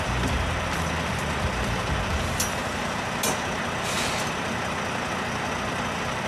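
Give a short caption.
Diesel semi-truck tractor idling steadily.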